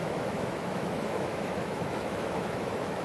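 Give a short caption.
Steady rushing of white water through rocky stream rapids.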